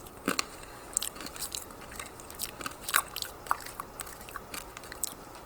Sound effects > Human sounds and actions
FOODEat-Blue Snowball Microphone Tic Tac Nicholas Judy TDC
Someone eating a tic tac.
tic-tac, Blue-Snowball